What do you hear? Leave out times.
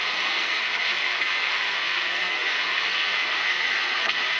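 Shortwave band hiss from a National HRO-60 receiver's speaker, demodulated in sideband mode by an ESP PD3S product detector, as the tuning dial is turned.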